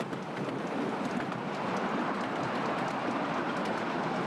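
Passenger cars of a 7.25 inch gauge miniature railway rolling along the track: a steady rumble of wheels on rail, with a few faint clicks.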